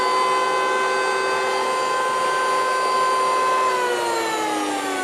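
Makita 1911B electric hand planer running free with no wood under it: a steady high whine from the motor and cutter drum. About three and a half seconds in it is switched off and the whine falls in pitch as it coasts down.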